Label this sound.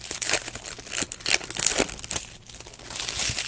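card pack wrapper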